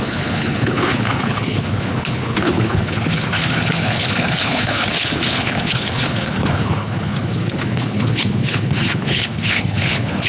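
Wooden pestle grinding and mashing wet rujak peanut sauce in a stone mortar (ulekan and cobek): wet squelching with short scrapes and clicks of wood on stone, coming quickly and steadily in the second half.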